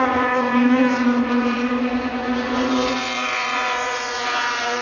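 Le Mans prototype race car engine at speed on the track, a steady high engine note. It is loudest about a second in, then fades, its pitch sagging slightly around three seconds in.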